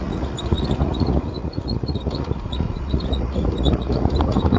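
Bus driving along a bridge: steady engine and road rumble, with uneven gusts of wind buffeting the microphone held at the open window.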